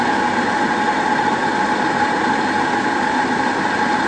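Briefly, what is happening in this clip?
Small helicopter running on the ground after landing, its engine and rotor giving a steady drone with a few held tones.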